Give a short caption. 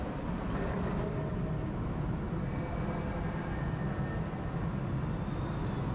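Steady low rumbling background noise of a shopping mall, with no single clear source.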